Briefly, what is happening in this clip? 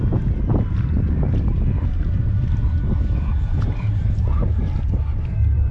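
Wind rumbling on the microphone throughout, with scattered soft steps and splashes through wet sand and shallow water.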